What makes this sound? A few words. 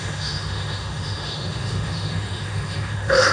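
rooster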